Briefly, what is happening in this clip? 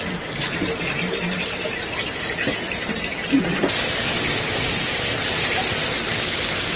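Pork intestines (makchang) sizzling on a hot iron griddle.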